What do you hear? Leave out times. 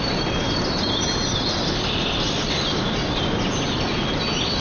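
Wild birds calling and chirping on and off, with some short high trills, over a steady background hiss.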